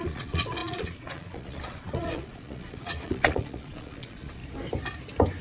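A bear cub pawing and splashing water in a metal pot, with irregular splashes and knocks of the pot against the wooden deck, about seven over a few seconds.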